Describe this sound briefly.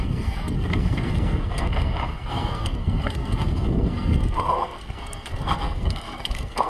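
Mountain bike descending a rough dirt and rock trail, heard from a helmet camera: wind buffeting the microphone over the rumble and rattle of tyres and frame on the ground, rising and falling with the terrain, with scattered knocks.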